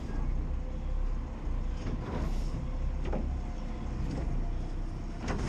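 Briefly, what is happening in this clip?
Side-loader garbage truck working: a deep, steady engine rumble with a few sharp clanks and bangs.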